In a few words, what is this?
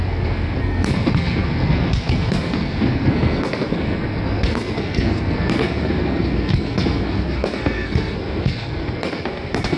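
fireworks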